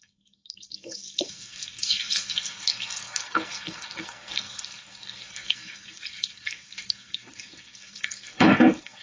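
Diced onion sizzling and crackling in hot oil in a nonstick frying pan, starting about half a second in as it goes into the pan. A few soft knocks of a wooden spatula come with it.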